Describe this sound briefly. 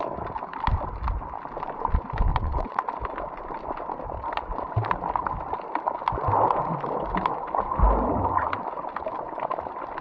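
Water sloshing and gurgling around the microphone, with irregular low thumps and a muffled sound.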